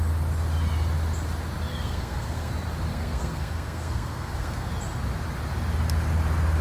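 Outdoor ambience: a steady low rumble with faint, short bird chirps now and then.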